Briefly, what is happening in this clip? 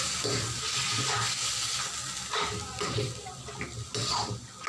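Raw pork pieces sizzling in hot oil in a wok while a slotted metal spatula stirs and scrapes them against the pan.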